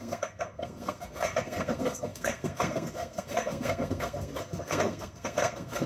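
Food being grated by hand on a metal grater: a run of short, repeated rasping strokes, about two to three a second.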